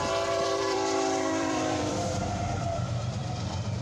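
BNSF freight locomotive's air horn sounding a chord that falls in pitch as the locomotive passes, fading out about two and a half seconds in. Under it, a heavy rumble from the locomotives and double-stack intermodal cars rolling over the rails carries on.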